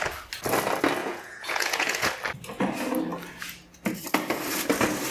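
Crinkling and rustling of a plastic frozen-food bag being folded up, then a foil-lined metal baking tray clattering as it is slid into a countertop toaster oven, with a few sharp clicks near the end.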